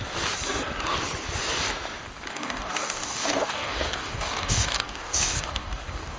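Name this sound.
kayak paddle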